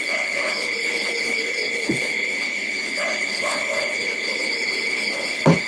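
Newborn puppies nursing, making soft, faint whimpers and whines over a steady high-pitched background tone. A single sharp thump near the end is the loudest sound.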